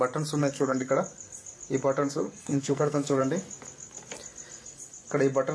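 A cricket chirping steadily in the background, a fast, even, high-pitched pulsing trill, under a man's speech that comes in short stretches with pauses between.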